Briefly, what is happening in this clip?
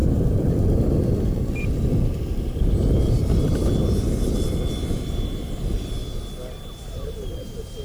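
Twin 64 mm electric ducted fans of an Arrows F-15 model jet whining in flight.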